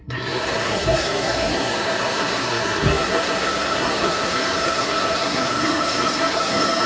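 Shark upright vacuum cleaner switched on after a click: its motor spins up within a fraction of a second to a steady high whine over a rushing air noise and runs at constant speed.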